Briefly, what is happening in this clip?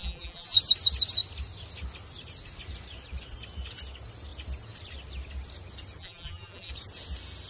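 Chestnut-capped blackbirds singing and calling: short slurred whistles overlapping with rapid, rattling trills.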